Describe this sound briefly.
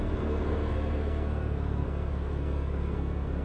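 Motor scooter running at a steady riding speed, with a strong, even low rumble.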